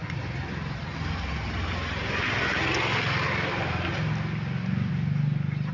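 A vehicle engine throbbing low and steady, with a rush of noise that swells to a peak about two and a half seconds in and fades again, like a vehicle passing by.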